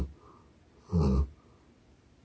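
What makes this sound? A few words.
dog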